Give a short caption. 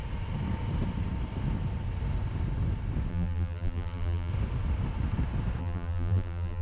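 Steady road noise from a moving vehicle: engine and tyres under a heavy low rumble of wind buffeting the microphone, with a faint held whine.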